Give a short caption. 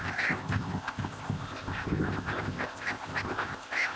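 A large flock of domestic ducks quacking in a dense, overlapping chorus of many short calls.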